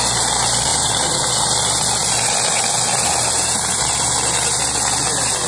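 Self-service coin-counting machine running steadily, its motor humming as quarters pushed into the hopper rattle through the sorter.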